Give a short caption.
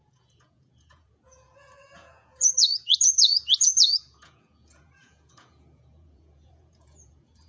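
Cinereous tit singing.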